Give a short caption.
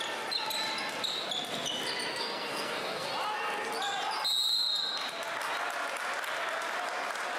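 Basketball being dribbled on a hardwood gym floor amid the steady noise of a crowd of spectators' voices.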